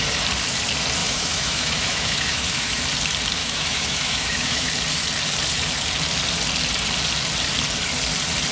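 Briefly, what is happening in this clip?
Chicken wings sizzling steadily as they shallow-fry in hot oil in a stainless steel wok.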